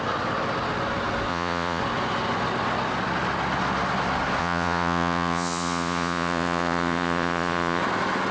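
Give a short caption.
Scania V8 truck engines with open exhaust pipes running loud, the engine note rising and falling as they rev.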